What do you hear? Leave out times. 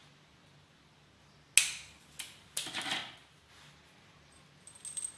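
Cables with metal circular connectors and a plug being handled on a desk.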